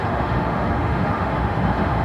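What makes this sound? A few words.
train horn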